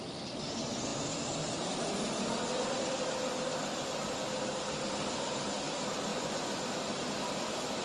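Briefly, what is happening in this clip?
Tissue roll production machinery running.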